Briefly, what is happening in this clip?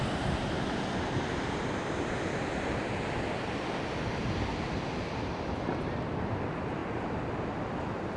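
Steady rush of Harajiri Falls, a wide curtain waterfall.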